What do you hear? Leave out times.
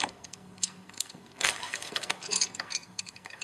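Crochet hooks with metal shafts and pink handles clicking and clattering against each other and on a wooden table as they are handled and laid out in a row, with a few longer stretches of scraping noise.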